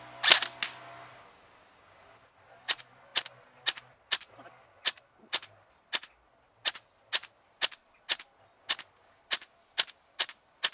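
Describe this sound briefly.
KWA ERG electric-recoil airsoft rifle firing single shots of 0.28 g BBs, each a sharp crack.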